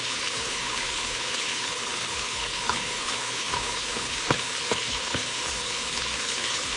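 Crumbled sausage and red onion sizzling in a hot pot, stirred with a spatula that scrapes and knocks against the pot a few times near the middle.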